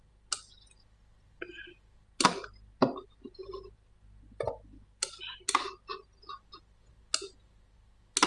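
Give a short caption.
Computer mouse buttons and keyboard keys clicking: about a dozen sharp clicks at irregular intervals.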